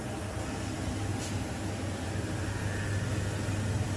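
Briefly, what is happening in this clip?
Electric masala pulverizer (spice grinding machine with cyclone collector) running while it grinds coriander seed into powder: a steady low hum under an even rushing noise.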